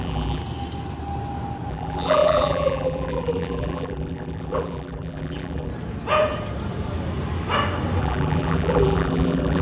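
A dog giving a few separate calls a couple of seconds apart: the first, about two seconds in, is drawn out for about a second and falls in pitch; the others are brief.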